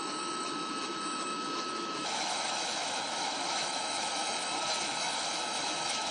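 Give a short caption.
CH-47 Chinook tandem-rotor helicopter running on the ground with its rotors turning: a loud steady rush with a high steady whine.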